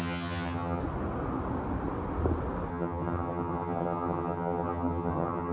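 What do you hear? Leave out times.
Urban road traffic dominated by the diesel engines of city buses running in slow, dense traffic, with a steady low rumble and tyre noise.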